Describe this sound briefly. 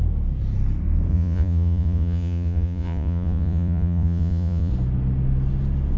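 GMC Sonoma pickup driving slowly, heard from inside the cab: a steady low engine and road rumble whose pitch rises and falls.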